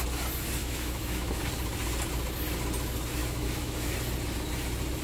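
Suzuki Carry 1000's four-cylinder engine idling steadily, being warmed up after a wash to drive off water. A brief click sounds right at the start.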